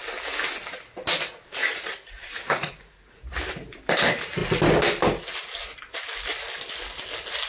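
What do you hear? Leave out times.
Handling noise as a small drawstring or zip bag is opened and a compact tripod is taken out.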